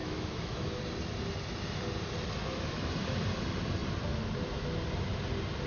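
Loud, steady rushing of water, an unbroken roar with no distinct events.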